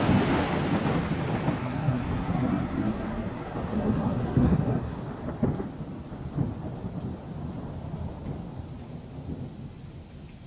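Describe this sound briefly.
Steady rain fading in.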